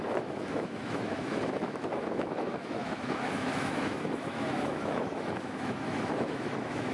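Wind buffeting the microphone in gusts. Underneath it runs a steady engine idle.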